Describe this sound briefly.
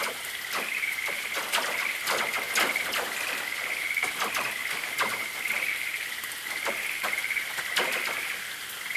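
Rain falling on a tin roof: irregular taps of dripping drops, with some louder single drops standing out.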